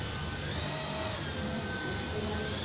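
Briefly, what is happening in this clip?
Toy infrared-sensor ball helicopter's tiny electric motor and rotors whining as it hovers.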